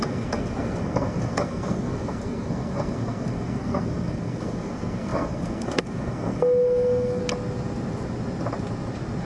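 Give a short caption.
Inside the cabin of an Airbus A380 on its take-off roll: its four Engine Alliance GP7200 turbofans run at take-off thrust over the rumble and clatter of the wheels on the runway.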